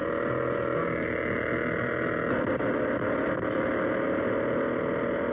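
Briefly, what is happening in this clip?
Mattel V-RROOM! toy dump truck's battery-powered engine-noise maker running with a steady, buzzy, engine-like roar.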